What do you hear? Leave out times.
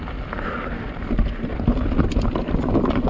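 Mountain bike riding over a rocky, loose trail.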